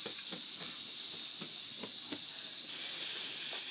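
Soft pats of hands flattening a sheet of flatbread dough, about six over two and a half seconds, over a steady hiss that grows louder about three seconds in.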